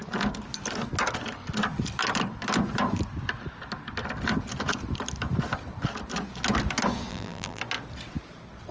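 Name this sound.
car door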